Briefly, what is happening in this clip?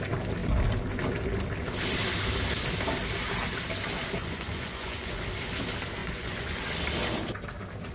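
Kitchen tap water running into a stainless steel sink while vegetables are rinsed in a strainer, in long rushing stretches.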